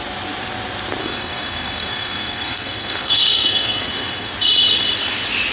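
Outdoor ambience with steady hiss and a thin, steady high insect whine. Two short buzzy calls come about a second apart near the middle.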